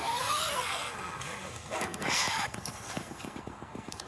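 Fabric rustling and a short zip as the canvas window of a van's pop-top tent is handled, with small clicks and a brief swish about halfway through.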